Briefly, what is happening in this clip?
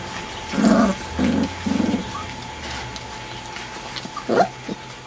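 Four-week-old Caucasian shepherd puppies vocalising while play-fighting.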